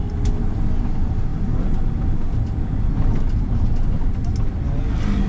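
Steady low rumble of a bus's engine and tyres on the road, heard from inside the cabin as it drives, with a few faint clicks and rattles.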